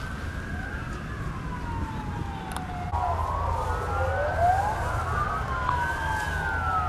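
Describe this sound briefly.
Emergency vehicle sirens wailing in the distance, their pitch rising and falling slowly.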